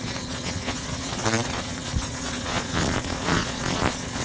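60 W fiber laser engraving into a painted steel sledgehammer head, its scanner buzzing over a steady low hum.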